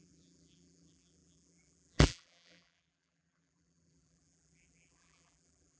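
One sharp crack or knock about two seconds in, over a steady high chirring of crickets.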